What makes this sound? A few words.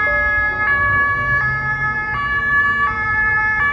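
siren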